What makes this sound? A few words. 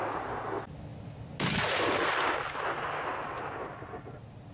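rifle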